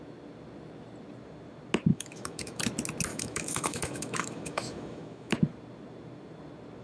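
Typing on a computer keyboard: a quick run of key clicks for about three seconds, then two separate clicks.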